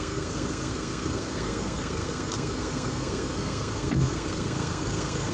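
Steady low rumble, like a vehicle engine idling, with one sharp knock about four seconds in.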